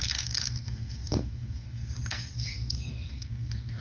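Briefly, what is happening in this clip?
LEGO plastic bricks clicking and clattering as an assembled puzzle box is handled and pressed together.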